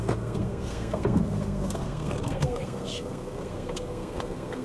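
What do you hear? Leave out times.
VW Crafter van running at low speed, heard from inside the cab as a low steady hum, with a few faint clicks.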